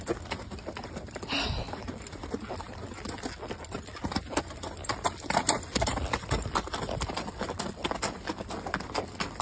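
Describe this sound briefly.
A ridden horse's hooves clopping on loose gravel, with a steady run of irregular footfalls.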